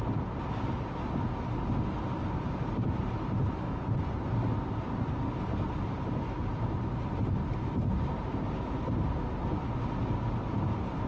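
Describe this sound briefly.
Road noise heard inside a car cruising on a highway: a steady low rumble of tyres and engine.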